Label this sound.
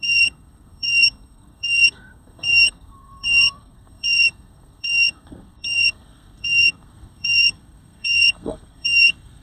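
drone beeper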